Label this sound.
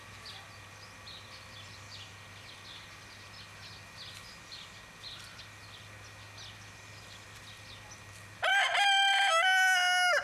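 rooster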